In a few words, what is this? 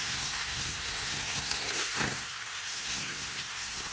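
frying food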